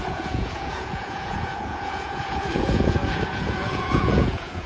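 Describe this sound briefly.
Fast-electric radio-controlled racing boats running flat out.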